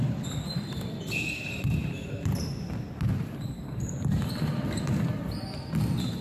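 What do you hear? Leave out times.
A basketball bouncing repeatedly on a hardwood court as players dribble up the floor, with players' voices calling out over it.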